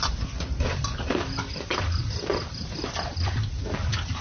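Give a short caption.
A group eating rice with their hands from banana leaves: quiet, irregular smacks and clicks of chewing and of fingers in the food.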